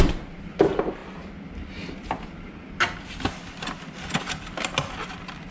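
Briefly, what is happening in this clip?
A few scattered knocks and clunks of things being handled and set down on a kitchen counter.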